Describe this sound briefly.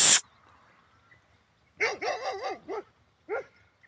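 A Kangal dog barking.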